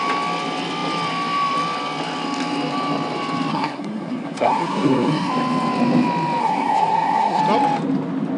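Electric motor on the sailboat's rig hoisting the new mainsail, running with a steady whine. It stops about three and a half seconds in, then spins up again with a rising pitch a second later and runs until near the end.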